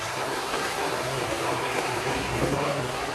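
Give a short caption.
SUV on large off-road tyres driving past through a muddy puddle: engine running under the hiss and slosh of tyres churning through mud and water. It swells to a peak as it passes, fades.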